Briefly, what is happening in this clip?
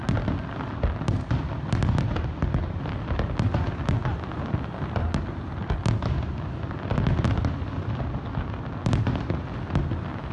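Fireworks display: a dense, continuous barrage of aerial shell bursts, many sharp cracks over a steady low rumble of booms.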